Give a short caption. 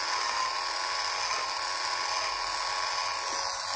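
Electric face-cleaning brush buzzing steadily on its first, lower speed, its pitch dipping slightly now and then as the brush is pressed.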